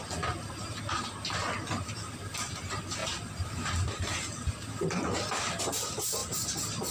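Scattered light knocks, taps and rubbing from household cleaning around a glass-top table and its chairs, busier in the last few seconds as the cloth and spray bottle are handled.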